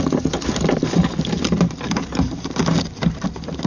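Gloved fingers working the rubber sealing gasket and plastic fuel pump housing into the fuel tank opening: a quiet run of small, irregular clicks and taps.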